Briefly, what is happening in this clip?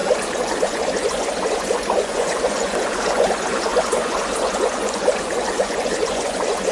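Bath water bubbling steadily, a continuous fizz of many tiny crackles and pops.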